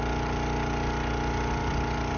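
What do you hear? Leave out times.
Countyline 25-ton log splitter's small gas engine running steadily while the hydraulic ram splits logs.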